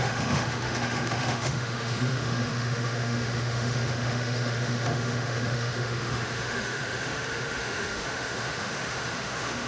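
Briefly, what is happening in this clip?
Electric drain-cleaning machine running with its steel cable in a drain line clogged with lint and grease.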